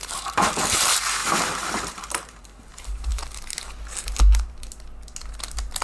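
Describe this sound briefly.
Foil wrappers of 2014-15 Upper Deck Series 1 hockey card packs being torn open and crinkled by hand, in irregular bursts of crackling rustle.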